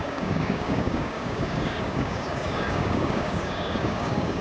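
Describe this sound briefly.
Steady churning and splashing of water as a herd of wildebeest and zebras crosses a river and scrambles out up the muddy bank, with wind buffeting the microphone.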